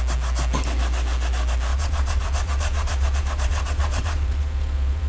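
Spongy sanding block rubbed in rapid back-and-forth strokes over the gold-finished edge of a spinning reel's spool, smoothing out a rough spot that was snagging the fishing line. The strokes stop about four seconds in.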